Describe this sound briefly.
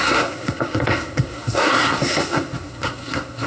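Fingers pressing and smoothing graham cracker crumbs into a metal springform pan: soft gritty scraping and rustling, with a few light ticks.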